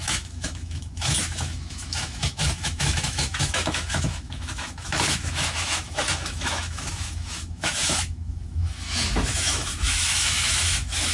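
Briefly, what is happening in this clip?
A large cardboard shipping box being handled and opened: cardboard rubbing, scraping and flexing.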